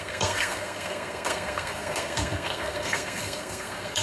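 Chicken pieces stirred in a stainless steel pot with a ladle: wet squishing of the meat in its juices, with a few sharp clicks of the ladle against the pot, the clearest about half a second in and just before the end.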